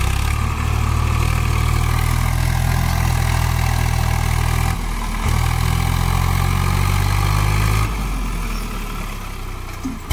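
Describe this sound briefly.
Tractor diesel engine running with a steady low hum.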